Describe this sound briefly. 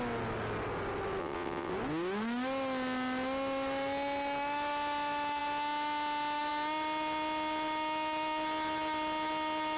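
Electric motor and propeller of a radio-controlled flying wing, heard loud from its onboard camera.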